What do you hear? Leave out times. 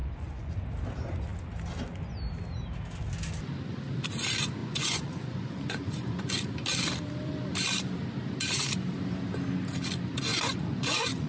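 Metal shovel digging into soil.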